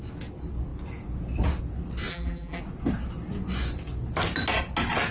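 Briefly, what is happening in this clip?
Metal fork clinking and scraping against a serving plate: a few scattered light clicks.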